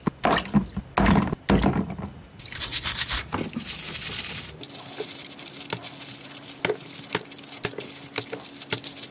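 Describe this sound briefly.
Hand work on a pressed-steel toy truck's parts: a quick run of sharp knocks.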